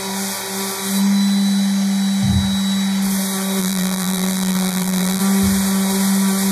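Random orbital sander running steadily with a felt-faced pad on an inlaid panel, its motor hum getting louder about a second in. Two brief low thumps come a few seconds apart.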